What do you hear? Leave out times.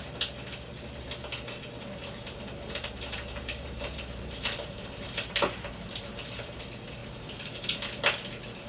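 Small wood campfire crackling.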